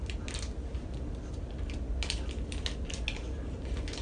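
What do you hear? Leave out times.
A thin plastic packet of slime crinkling and crackling in irregular clicks as the slime is squeezed out of it.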